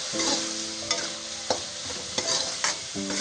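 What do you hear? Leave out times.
Onion and spice masala sizzling in oil in a steel kadai while a spatula stirs it, scraping and knocking against the pan.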